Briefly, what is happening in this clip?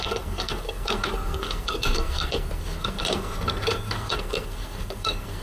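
Light, irregular metallic clicks and ticks of the steering-stem lock nuts being threaded on by hand at the top of the triple clamp.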